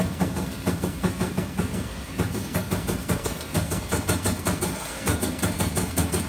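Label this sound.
machinery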